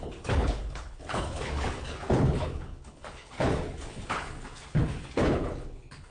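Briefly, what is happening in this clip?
Workers demolishing a house by hand.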